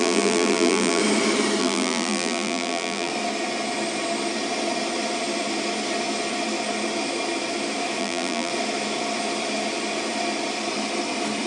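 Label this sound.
boiler fan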